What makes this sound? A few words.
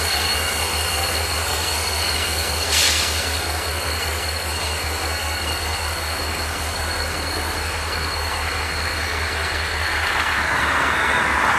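freight train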